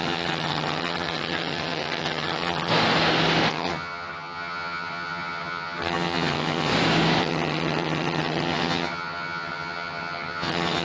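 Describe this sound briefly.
Sun Joe SPX-9009-PRO electric pressure washer running, its motor humming steadily under the hiss of a water jet blasting grease off a metal kitchen exhaust hood filter.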